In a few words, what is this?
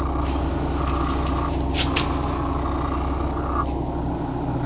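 hum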